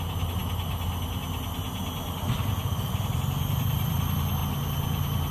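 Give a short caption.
A vehicle engine running at idle.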